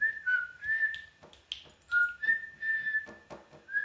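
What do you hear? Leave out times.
A boy whistling a tune of short notes that slide between a few pitches.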